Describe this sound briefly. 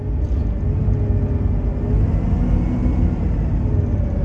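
Inside an Optare Solo M880 single-deck bus.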